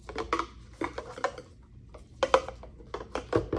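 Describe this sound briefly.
Rummaging for supplies: irregular clicks, taps and rustles of small items being picked up and moved about.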